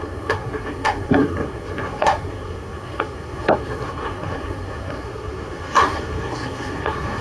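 Cleaver striking a round wooden chopping board in a few irregular, separate chops, the loudest about three and a half seconds in, over a faint steady hum.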